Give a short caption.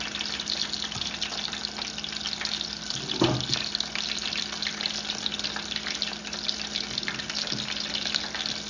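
Hot oil sizzling steadily as tempura-battered chicken pieces deep-fry in a stainless steel saucepan.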